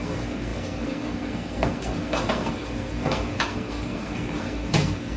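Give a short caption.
A few light clicks and knocks of cookware and utensils being handled at the stove, about six of them spread out, over a steady low hum.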